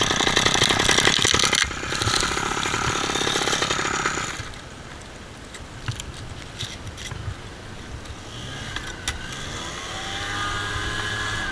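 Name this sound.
chainsaw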